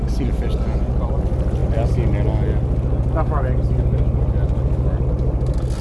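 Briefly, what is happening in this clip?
Sportfishing boat's engine running steadily, a constant low drone.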